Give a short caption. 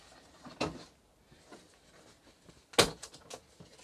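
Folding camping table with a metal frame being unfolded and set up: the legs and frame clack and knock, and the tabletop rubs and scrapes.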